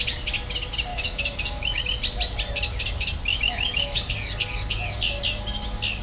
09:27 Berlin, Buch, Mittelbruch / Torfstich 1 - pond, wetland ambience
Reed Warbler (Drosselrohrsänger) and Cuckoo (Kuckuck) among others, wind in reed, Sunday morning church bells
Deutschland, 16 May 2021, ~09:00